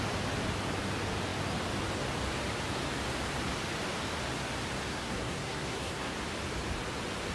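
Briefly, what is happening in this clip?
Waterfall rushing, a steady even roar of falling water.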